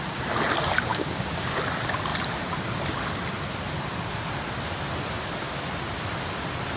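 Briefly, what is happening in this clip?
Steady rushing of a mountain creek flowing over rocks.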